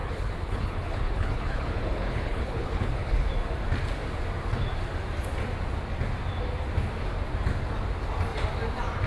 The Affiliated Senior High School of National Taiwan Normal University - Class time
Class time, Binaural recordings, Zoom H4n+ Soundman OKM II